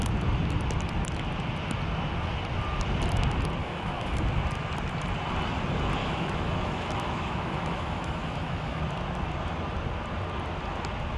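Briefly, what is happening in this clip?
Narrow-body jet airliner's engines at taxi idle: a steady low rumble with a faint whine, and wind noise on the microphone.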